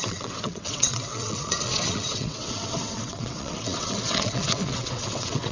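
Home-built remote-control saw-blade robot driving over dry dirt and weeds: its electric motors hum steadily under a constant crackle of debris.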